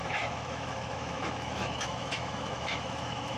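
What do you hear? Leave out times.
Shibaura SD 2200 tractor's diesel engine running steadily under load as the tractor drives along.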